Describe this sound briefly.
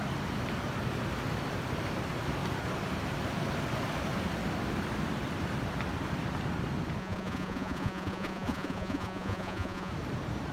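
A mountain stream rushing over boulders and stones: a steady, even rush of water.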